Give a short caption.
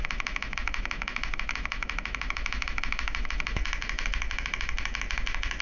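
Fast, continuous typing on a mechanical keyboard with stock linear switches in an AI03 Vega case with a polycarbonate plate and GMK keycaps.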